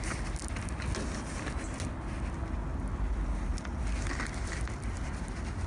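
Scattered soft crackles and rustles of damp compost and wet paper packaging in a worm bin being moved by hand, over a low steady rumble.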